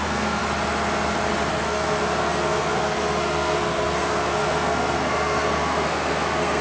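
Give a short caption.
Gardner 6LXB six-cylinder diesel engine of a generating set running at a steady speed, an even, unchanging beat with no revving.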